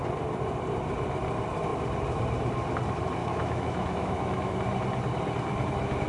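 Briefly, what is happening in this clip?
Electrolux top-loading washing machine in its final spin: the motor runs steadily.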